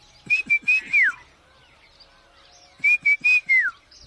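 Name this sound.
bird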